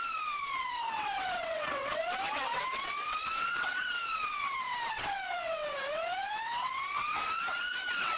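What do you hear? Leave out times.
Emergency-vehicle siren wailing.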